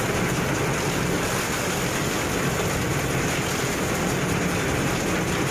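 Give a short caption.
Industrial wood crusher running, shredding scrap wood planks into sawdust: a loud, steady grinding noise with a low hum underneath that does not let up.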